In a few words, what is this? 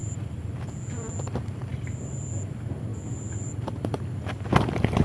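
insect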